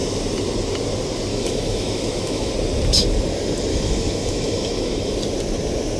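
Steady low rumbling background noise, with a couple of faint clicks, one about halfway through and one near the end.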